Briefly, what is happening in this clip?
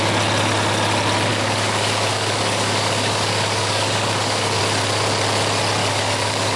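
Oliver 1800 tractor's six-cylinder engine running loud and steady under load while pulling a four-bottom moldboard plow, heard close up from the operator's seat.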